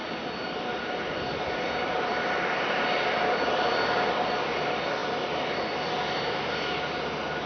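Jet engines of a Ryanair Boeing 737 at low taxi power as it rolls past. The sound is a steady rush with a thin whine, growing a little louder about halfway through.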